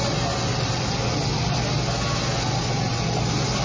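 Steady low mechanical hum with an even background rush, like a motor or fan running continuously.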